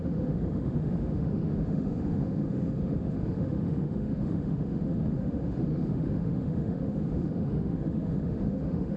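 Airbus A320-family airliner accelerating down the runway on its takeoff roll, heard from inside the cabin: the jet engines at takeoff power make a loud, steady, deep rumble.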